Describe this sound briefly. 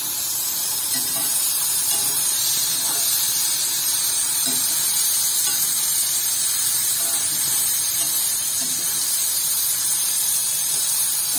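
Athalakkai (small wild bitter gourds) sizzling steadily as they dry-fry in oil in a kadai, with no water added, being sautéed until brown.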